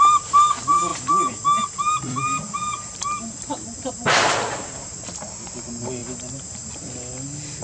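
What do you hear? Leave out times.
A steady high insect drone throughout.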